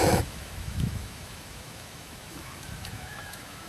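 A man slurping a sip of the foamy head off a mug of stout: one short, loud slurp right at the start, followed by a soft low swallow about a second in.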